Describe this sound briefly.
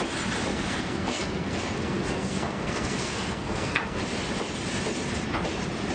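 A train hauled by EMD diesel locomotives rolling steadily past at close range: a continuous rumble with repeated clicks as wagon wheels cross rail joints.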